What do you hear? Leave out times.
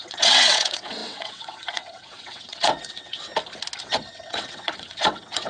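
Ratchet wrench clicking in separate strokes as it loosens the water pump pulley bolts on a Mercedes M112 V6.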